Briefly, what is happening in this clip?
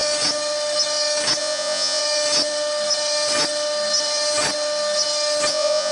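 CNC wood router's spindle running at speed while its bit cuts into a wooden board: a steady high whine with a hiss of cutting that pulses regularly.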